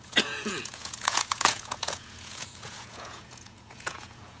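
Packaging crinkling and crackling as it is handled and worked at to get it open, in a handful of sharp crackles and snaps.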